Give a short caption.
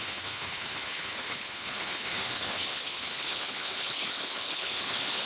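Steam locomotive hissing loudly as it pulls out with a train, steam venting as it gets under way.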